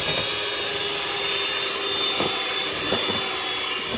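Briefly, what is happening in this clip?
A few knocks.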